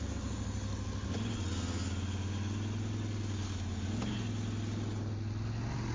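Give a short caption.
ATV engine running steadily under the rider while driving along a sandy trail.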